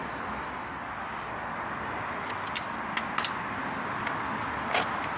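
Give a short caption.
Steady hiss of outdoor background noise with a low traffic rumble.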